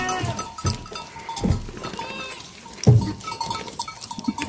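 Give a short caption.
Goats bleating again and again in long wavering calls, with a bell clinking now and then between them.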